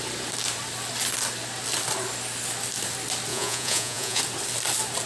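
Box cutter slicing and tearing the plastic stretch wrap on a cardboard box: irregular crinkles, scratches and clicks, several a second at times.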